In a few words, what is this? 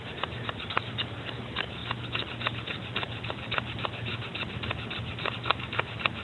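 fire starter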